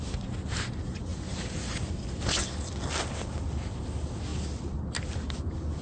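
A few short scrapes and knocks, the loudest about two seconds in, over a steady low rumble.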